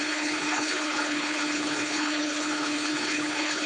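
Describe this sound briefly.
Vitamix high-powered blender running at high speed, blending soaked almonds, dates and water into almond milk.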